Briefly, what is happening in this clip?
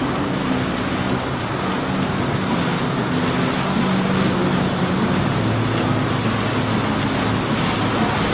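Boat engines running, a steady low hum with several pitches held together, under a broad rushing hiss.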